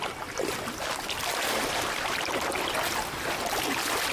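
Splashing of feet wading through a shallow, rocky stream, over the sound of the running water; it gets louder about a second in.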